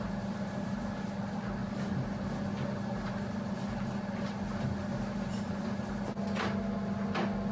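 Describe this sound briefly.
A steady low hum under scattered knocks and clicks of hands and a cloth working on shower fittings and a glass shower screen.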